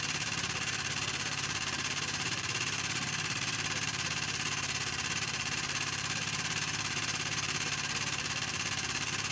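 A small engine running steadily at idle, with a rapid, even beat.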